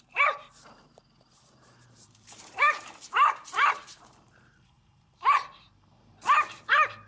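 Pomeranian barking defensively: about eight short, sharp barks in three bursts, two, then three, then three, with pauses of a second or two between bursts.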